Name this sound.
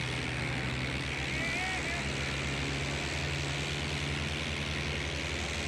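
tractor engine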